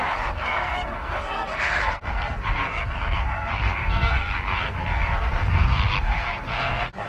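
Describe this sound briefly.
A large flock of flamingos calling together, a continuous dense goose-like honking and gabbling from many birds at once.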